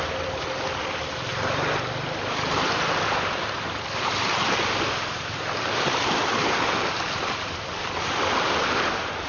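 Small sea waves washing in, the hiss of water swelling and fading about every two seconds, with wind buffeting the microphone.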